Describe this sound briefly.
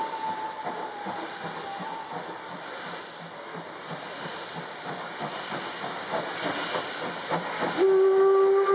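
DRB Class 50 steam locomotive hissing steam as it moves past.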